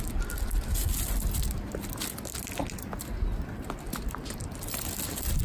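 Light crunching and scattered clicks of paws and feet on gravel and crusted snow, with a low rumble that swells near the end.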